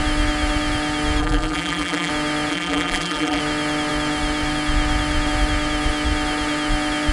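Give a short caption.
Steady electrical hum made of several fixed tones, the strongest a low drone.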